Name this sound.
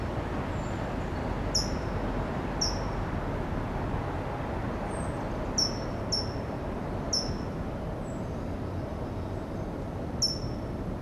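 towhee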